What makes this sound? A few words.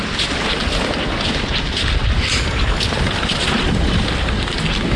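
wind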